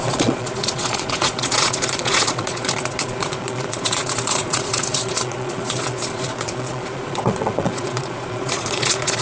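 Foil blind-bag wrapper crinkling as it is cut open with scissors and torn away: an irregular run of crackles, with one sharper click about seven seconds in.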